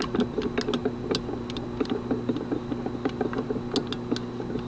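Small air compressor's aluminum piston rocked by hand on its connecting rod, giving light, irregular metal clicks, several a second. The play is in the damaged wrist pin.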